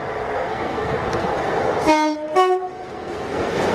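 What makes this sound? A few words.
freight train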